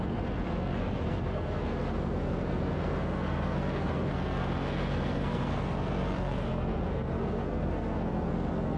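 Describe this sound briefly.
Paramotor engine and propeller running at a steady pitch in flight.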